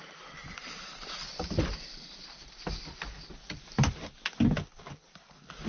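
Irregular knocks and thuds on old wooden boards, about five over a few seconds with faint shuffling between, the loudest about four seconds in: footsteps and handling in a cramped wooden house.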